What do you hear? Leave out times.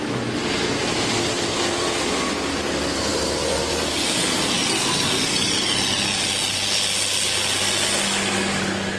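A line of large farm tractors, John Deere among them, driving past one after another with their diesel engines running.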